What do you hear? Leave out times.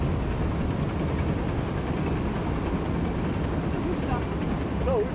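Steady low rumble of a river rapids ride raft moving slowly through the ride's unloading station, with faint voices around it.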